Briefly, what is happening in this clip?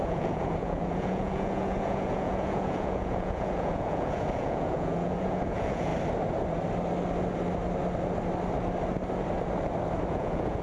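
Arctic Cat Jag 440 snowmobile's two-stroke engine pulling away.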